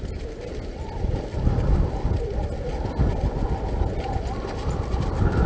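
Riding noise from a mountain bike on a leaf-covered dirt trail: wind rumbling on the microphone and tyres rolling. It gets louder about one and a half seconds in and again near the end.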